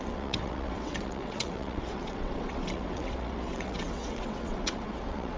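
Scattered soft wet clicks and squishes of fingers mixing rice and dal on a plate and of mouth-chewing, over a steady low hum.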